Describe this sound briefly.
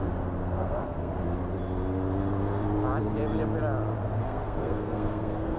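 Kawasaki ZX-10R sport bike's inline-four engine running at a steady cruise, its low hum shifting in pitch a little now and then, under loud rushing wind noise.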